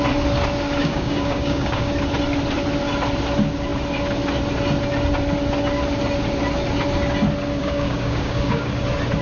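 Grimme Ventor 4150 self-propelled four-row potato harvester running under load while digging. It gives a steady rumble with a constant whine, continuous rattling and a few louder knocks.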